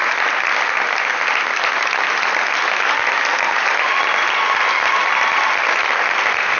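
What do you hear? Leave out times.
An audience applauding, steady clapping from many hands for a long stretch.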